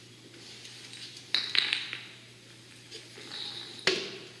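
Fire hose being flat-loaded by hand into an aluminum bumper hose tray, knocking and clinking against the metal: a cluster of clattering clinks about one and a half seconds in, then one sharp knock near the end.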